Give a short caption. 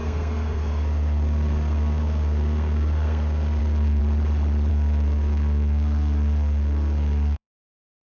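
Vehicle engine and road noise heard from inside the cab while driving.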